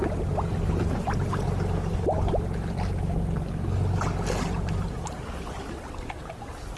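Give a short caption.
Boat engine running steadily at idle.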